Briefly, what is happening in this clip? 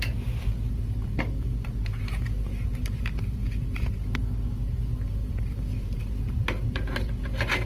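Steady low electrical mains hum, with scattered clicks and plastic rustles as an audio cassette and the cassette deck's door are handled.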